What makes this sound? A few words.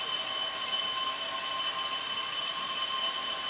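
tone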